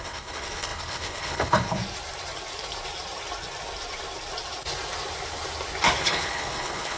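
Chicken karahi frying in oil in a steel pan, a faint steady sizzle. A metal spatula knocks and scrapes against the pan a few times about one and a half seconds in, and there is a single sharp clink near the end.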